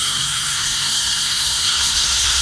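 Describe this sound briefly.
Syma S107G remote-control helicopter in flight: its small electric motors and rotors give a steady high-pitched whine that wavers slightly in pitch.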